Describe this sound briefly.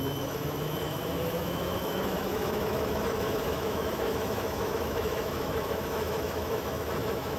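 STYLECNC STM1000-S4 CNC wood sanding machine running.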